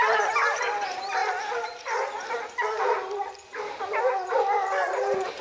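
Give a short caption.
A pack of Petit Bleu de Gascogne scent hounds in full cry, many voices baying and howling over one another without pause as they run a wild boar's trail.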